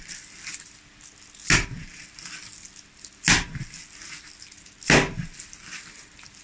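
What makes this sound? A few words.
minced meat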